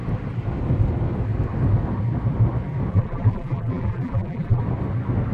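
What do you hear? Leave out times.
Steady road and engine noise heard inside the cabin of a moving car: a low, even rumble.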